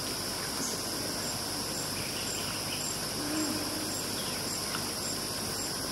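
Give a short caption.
Steady high-pitched drone of forest insects.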